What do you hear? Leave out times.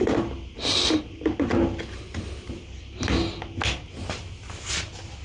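Scattered light clicks and knocks from hands handling a two-stroke hedge trimmer that is not running.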